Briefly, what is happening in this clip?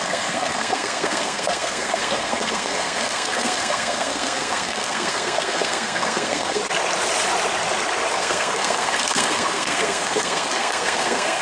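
A stream running steadily.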